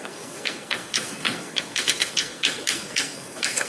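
Chalk writing on a blackboard: a run of sharp, irregular taps and clicks, about four a second, starting about half a second in.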